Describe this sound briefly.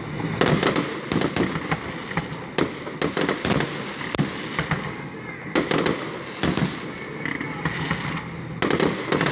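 Aerial fireworks display.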